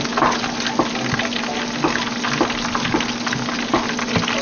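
Chicken karaage coated in crushed shrimp-cracker crumbs deep-frying in a wok of hot oil: a steady sizzle with frequent crackles and pops. This is the first fry of the pieces.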